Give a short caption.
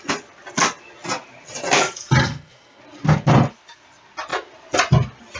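A cardboard box of trading cards being handled and opened on a glass countertop.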